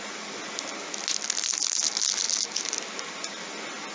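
Crisp, flaky crust of a baked rolled börek crackling as it is handled by hand: a rapid run of small crackles lasting under two seconds.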